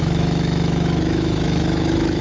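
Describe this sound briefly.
ATV engine running steadily under throttle while the quad is ridden along a muddy dirt track.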